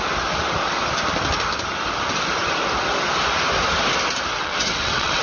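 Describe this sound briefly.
A 5-inch gauge miniature steam locomotive running along its track, heard from the car riding right behind it: a steady rushing rattle of wheels on the rails and the running engine.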